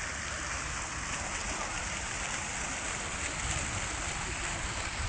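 Steady splashing and hiss of water from a pond fountain jet and small cascades spilling over rocks, with an uneven low rumble underneath.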